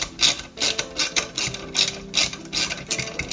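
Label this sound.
ratchet wrench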